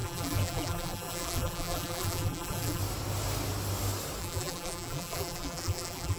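Rows of matchsticks burning together with a steady hiss of flame over a low steady hum, with no separate pops or bangs.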